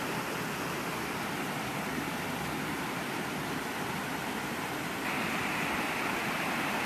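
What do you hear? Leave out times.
Creek water rushing over rock ledges in small waterfalls, a steady hiss.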